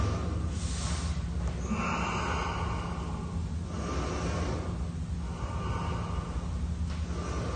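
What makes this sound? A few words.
breathing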